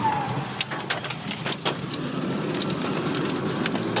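Tornado wind rushing around a car, heard from inside the cabin, with many sharp ticks and knocks of flying debris striking the car.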